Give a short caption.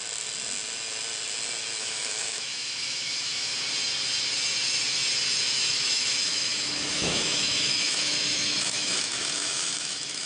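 Electric arc welding on steel: a steady crackling sizzle as weld beads are run along angle iron on a bumper, changing abruptly several times as passes stop and start.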